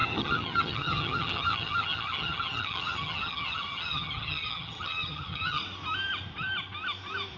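A group of birds giving short, honking calls in quick succession, several a second, continuing throughout.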